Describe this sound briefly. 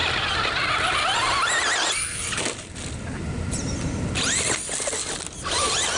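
Electric motors and drivetrains of Traxxas Slash 2WD radio-controlled trucks whining, rising and falling in pitch as they are throttled on and off over dirt jumps, with a few sharp knocks along the way.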